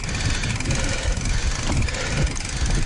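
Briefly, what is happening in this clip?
Mountain bike rolling over a bumpy dry dirt trail: a steady rumble of tyres and wind on the microphone, with frequent small knocks and rattles from the bike over the bumps.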